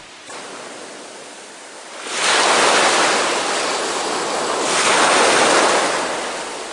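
Ocean surf: a low wash of sea noise, then two waves swelling up and washing in, one after the other.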